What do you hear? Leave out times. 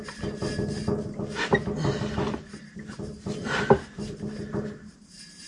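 Aluminum four-speed manual transmission being worked loose from the bell housing by hand, scraping and clunking.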